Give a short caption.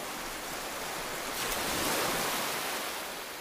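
Ocean surf.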